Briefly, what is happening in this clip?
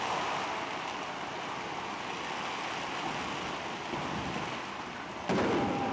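Fireworks display.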